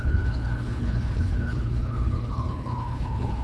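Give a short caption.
Fire engine's siren heard from inside the cab while driving.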